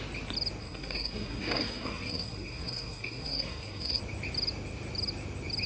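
Crickets chirping at night, short pulsed chirps repeating evenly about twice a second.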